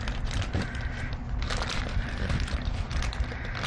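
Handling noise from a plastic pop-up travel hairbrush being pressed and worked, with scattered light clicks and taps and a faint rustle. The button is stiff.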